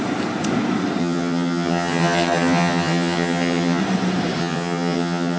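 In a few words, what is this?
car engine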